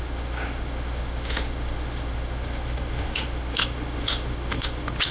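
A person eating smoked chicken close to the microphone: irregular sharp wet clicks and smacks of chewing and of pulling meat off the bone by hand, over a steady low hum.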